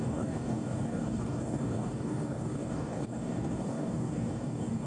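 Steady cabin roar of a Boeing 737-200 Advanced in flight, heard from inside the cabin: the Pratt & Whitney JT8D turbofans running together with the rush of air past the fuselage.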